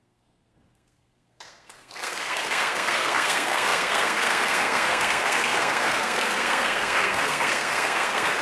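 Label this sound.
audience applause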